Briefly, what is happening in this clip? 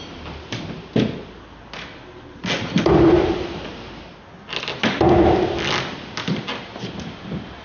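Throwing knives hitting a wooden log-round target.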